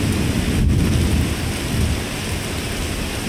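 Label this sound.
thunder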